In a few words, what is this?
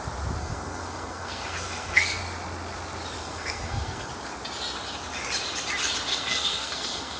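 bird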